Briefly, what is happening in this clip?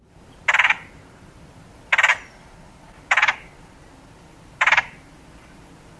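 Red-headed woodpecker giving its rattle call.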